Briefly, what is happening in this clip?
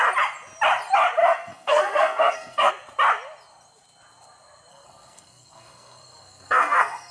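Hunting dogs tied to a tree barking in repeated bouts.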